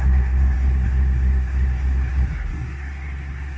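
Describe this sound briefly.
Hamm HD 8 tandem asphalt roller running: a deep steady engine drone with a fast pulsing in level.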